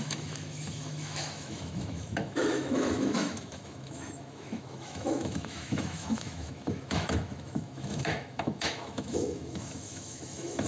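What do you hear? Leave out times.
Corrugated plastic washing-machine drain hose rubbing and creaking as it is gripped and pushed onto the outlet pipe.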